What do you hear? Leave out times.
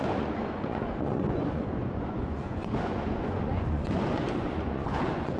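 New Year fireworks and firecrackers going off all around: a constant din of overlapping bangs and crackle.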